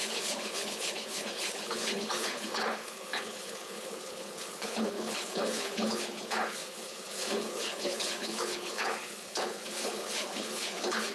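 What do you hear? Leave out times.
Fried rice sizzling in a wok while a metal wok ladle scrapes and clanks against the pan.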